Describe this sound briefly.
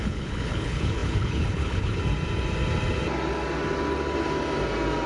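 Electric motor spinning the fans of a cardboard model jet engine: a steady whine over a jet-like rush of air.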